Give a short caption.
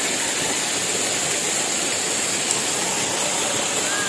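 Small waterfall pouring down rock into a plunge pool: a steady rush of falling and splashing water.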